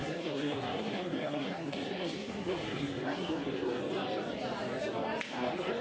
Boone, NC, USA - A Quiz in Sanford Hall
The sounds of a quiz being taken.
23 September 2015, ~14:00